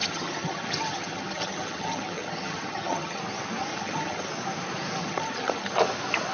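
A steady high-pitched insect drone with a faint, lower chirping repeating under it, and one sharp click or snap about five and a half seconds in, followed by a few lighter clicks.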